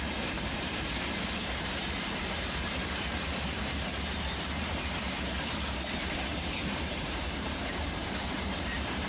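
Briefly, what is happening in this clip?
Covered hopper and tank wagons of a long freight train rolling past close by: a steady, unbroken rumble of steel wheels running on the rails.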